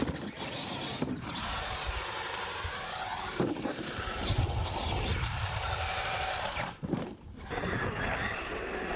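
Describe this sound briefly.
R/C monster trucks running on a dirt course, their motors whining up and down in pitch as they accelerate and jump ramps, with occasional sharp knocks.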